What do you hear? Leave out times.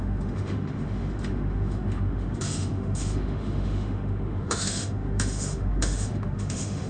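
Eating utensils clinking and scraping irregularly against a bowl of noodles, over a steady low hum.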